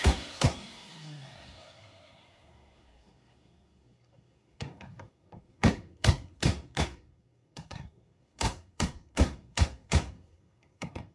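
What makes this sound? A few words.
hammering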